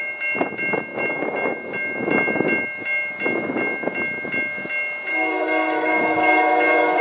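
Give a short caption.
An approaching CN freight train led by GE diesel locomotives.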